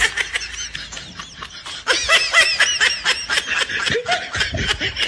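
Rapid, high-pitched snickering laughter in quick short bursts, getting louder about one and a half seconds in.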